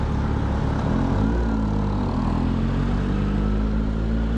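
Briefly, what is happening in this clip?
Kawasaki Z900's inline-four engine with an aftermarket exhaust, ridden at low speed and heard from the rider's seat.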